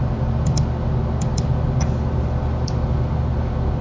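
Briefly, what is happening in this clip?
Irregular light clicks of a computer mouse and keyboard, scattered singly and in small clusters, over a steady low hum.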